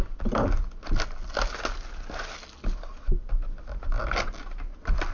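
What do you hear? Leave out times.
Packaging crinkling and tearing and cardboard scraping as a sealed hobby box of trading cards is opened by hand, in a run of irregular rustles and knocks.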